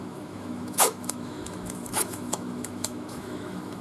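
A few sharp clicks and crackles of masking tape being torn and pressed down over water-soluble stabiliser on the embroidery hoop. The loudest comes about a second in, over a faint steady hum.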